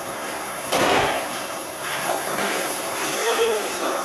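A single hard slam about a second in, dying away over about half a second: the Honda CR-V's bonnet being shut.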